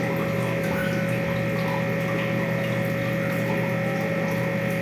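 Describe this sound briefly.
Aquarium pump humming steadily over the trickle of circulating water.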